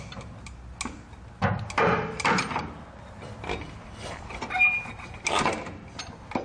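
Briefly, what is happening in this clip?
An air helper spring assembly being worked into place against a truck's rear frame bracket: scattered knocks, clunks and scrapes of its metal plates and bolts against the frame.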